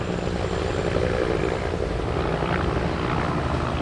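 Steady low engine rumble mixed with outdoor street noise.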